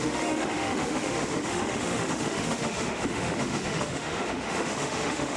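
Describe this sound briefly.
Ex-Japanese 205-series electric commuter train sounding a short horn blast.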